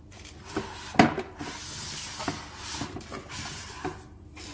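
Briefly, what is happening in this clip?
Hard plastic parts of a large toy dump truck being handled and fitted: a run of knocks, clicks and rattles, opening with a sharp knock.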